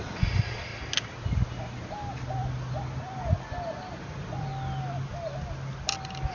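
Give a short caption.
Light metallic clinks and rattles as a Piaggio Fly scooter's rear wheel is wiggled and worked off its axle.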